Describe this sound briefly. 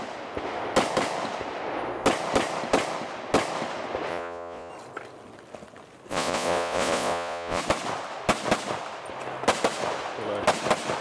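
Pistol gunfire: rapid strings of sharp handgun shots, many fired in quick pairs, each with a short echo.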